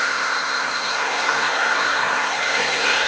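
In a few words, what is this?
hair dryer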